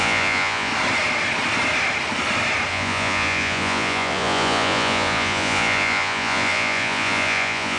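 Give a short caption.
Double-deck regional express train hauled by a class 146 electric locomotive, passing close at speed: a loud, steady rolling rumble and rattle of wheels on rail, with a sustained high ringing above it.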